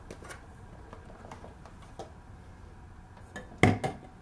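Drinking cups and a test meter being handled on a countertop: a few light taps and clicks, then two louder knocks close together near the end.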